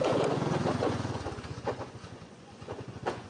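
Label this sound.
motorcycle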